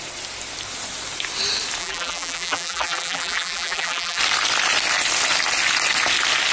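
Chicken pakodi deep-frying in a kadai of hot oil: a steady crackling sizzle full of small pops. It grows clearly louder and more spattery about halfway through, as green chillies and curry leaves go into the hot oil.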